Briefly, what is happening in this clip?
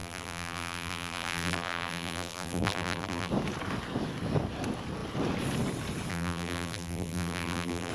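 Wind buffeting the microphone as a mountain bike descends a loose gravel trail at speed, with the tyres rolling over stones and frequent short knocks and rattles from the bike over the rough ground.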